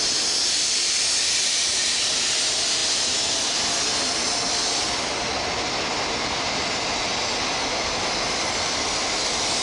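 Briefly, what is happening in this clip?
Tokaido Shinkansen train running through the station at speed.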